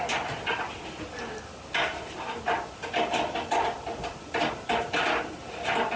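Irregular light metal clicks and knocks from hands working inside a steel barrel smoker during assembly, handling its parts and fasteners.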